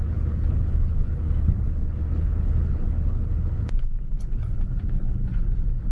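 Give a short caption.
Steady road and engine rumble inside a car cabin moving at speed on a highway.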